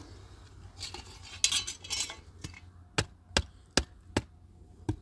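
A brief rustling scrape a little over a second in, then a run of sharp knocks from about three seconds in, roughly two or three a second.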